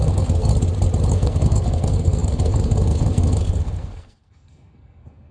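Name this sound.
car exhaust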